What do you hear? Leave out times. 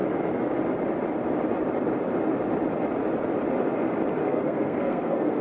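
Steady rush of air past a Highlander light plane gliding with its engine off and propeller stopped: a dead-stick glide, with no engine sound.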